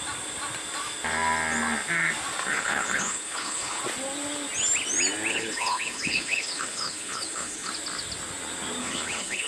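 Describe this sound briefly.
Wild birds calling around a waterhole.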